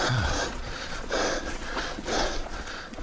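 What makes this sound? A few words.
breathing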